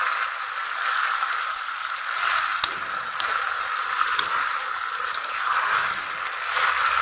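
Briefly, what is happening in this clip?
Chicken and potato curry sizzling steadily in a wok while a metal spatula stirs it, with a few brief scrapes of the spatula against the pan.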